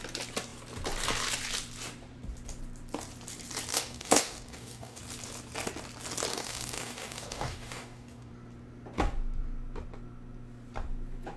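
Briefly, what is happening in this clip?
Foil wrappers of Panini Donruss Optic baseball card packs crinkling and tearing as the packs are opened by hand. The crinkling comes in irregular bursts with a few short, sharp clicks.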